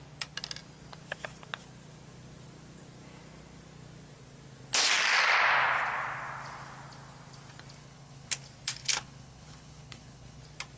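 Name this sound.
rifle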